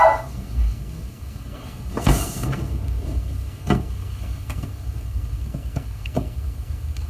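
A dog barks three times in quick succession at the start. A brief rustle follows about two seconds in, then a few faint clicks.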